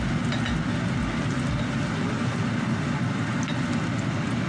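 Chopped garlic sizzling in hot oil in a nonstick saucepan, stirred with a wooden spoon, with a few light clicks of the spoon against the pan.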